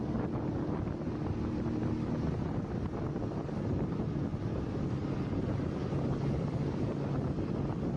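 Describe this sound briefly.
Wind buffeting the microphone of a moving motorcycle, over the steady running of its engine at cruising speed.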